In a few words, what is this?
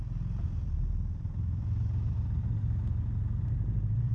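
UTV engine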